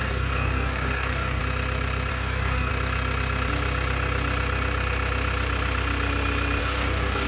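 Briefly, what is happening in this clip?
Cat skid steer loader's diesel engine idling steadily.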